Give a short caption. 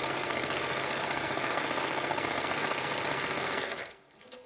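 Multi-needle embroidery machine stitching at speed in a fast, even run of needle strokes.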